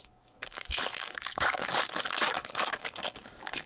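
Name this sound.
card pack wrapper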